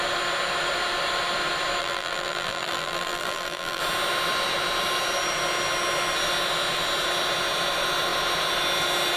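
A Looftlighter electric hot-air fire starter blowing steadily into the kamado grill's charcoal to light it: an even rush of air with a faint motor whine.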